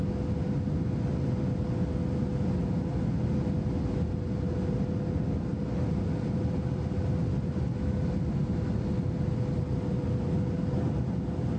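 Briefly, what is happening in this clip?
Steady cabin noise inside a Boeing 737-700 over the wing, made of engine and airflow noise, on approach with the flaps extended. A steady hum runs through it, and the noise does not change.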